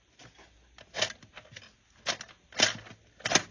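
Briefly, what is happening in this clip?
Plastic clicking and clacking from a mini toy claw machine being worked by hand: buttons pressed, the claw arm turning and snapping, and plastic balls knocking against the dome and base. The clicks come irregularly.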